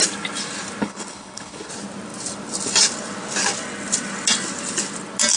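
A spoon stirring rice, water and seasoning in a rice cooker's inner pot: a few short scrapes against the pot, the loudest a longer scrape near the end.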